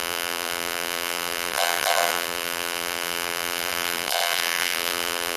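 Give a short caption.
Several sharp clatters of hard objects knocking together.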